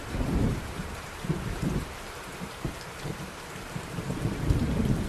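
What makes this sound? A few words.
rain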